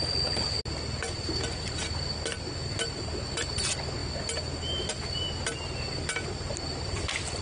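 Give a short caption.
Steady noise like running water, with scattered sharp clicks.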